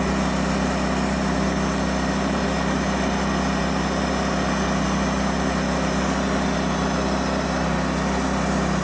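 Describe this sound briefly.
Wood-Mizer LT40 portable band sawmill running, a steady unchanging machine drone.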